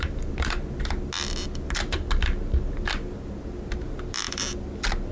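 Keys of a Drop Carina 60% hot-swap keyboard with an acrylic case being pressed one at a time: faint separate clicks, and twice a longer, rougher noise, about one and four seconds in. The presses test the plate, which creaks in one corner under heavy pressure.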